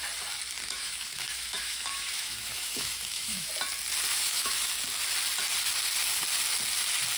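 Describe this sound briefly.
Sliced onion, cabbage, green onion and green chillies sizzling in hot oil in a frying pan as they are stir-fried with a wooden spatula, the spatula clicking and scraping against the pan.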